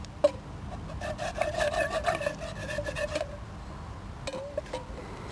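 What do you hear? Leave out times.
Carved wooden stick scraping stuck noodle off the bottom of a 12 cm Zebra stainless steel billy can with hot water in it. A few knocks of wood on steel.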